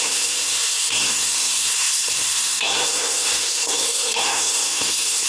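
Beef and cauliflower sizzling in a wok as a wooden spatula stirs them, with about six uneven knocks of the spatula against the pan; the loudest knock comes about two and a half seconds in. The wok rings briefly after the knocks.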